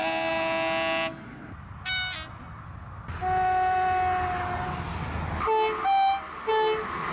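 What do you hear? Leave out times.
Electric locomotive air horns sounding a rapid series of blasts, several tones at once. Short toots alternate with longer held blasts.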